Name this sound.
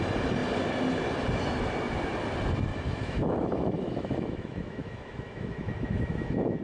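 train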